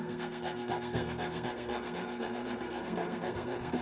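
Excalibur scroll saw cutting through a large wooden puzzle board: the reciprocating blade makes a rapid, even rasping chatter over a steady hum. This is the initial cut that splits the board into halves.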